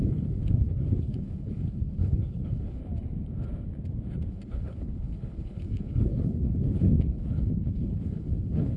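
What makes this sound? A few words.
wind noise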